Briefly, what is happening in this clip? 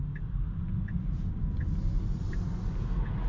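Inside a Tesla Model 3's cabin.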